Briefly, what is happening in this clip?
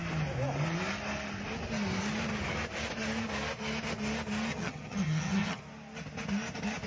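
Off-road 4x4 truck's engine held at high revs under full throttle.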